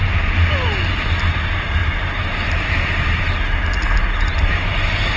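Airflow of a tandem paraglider in flight rushing over the camera's microphone: a steady low buffeting rumble with an even hiss above it.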